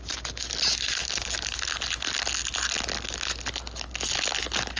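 Foil wrapper of a 2008 Upper Deck football card pack crinkling and crackling as it is handled and torn open.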